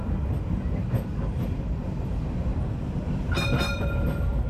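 1925 W2-class tram running along its track with a steady low rumble of wheels and running gear. About three and a half seconds in, a metallic warning gong is struck twice and rings out briefly.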